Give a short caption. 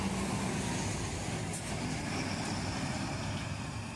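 Marcopolo intercity coach's diesel engine running as the coach passes close by and pulls away.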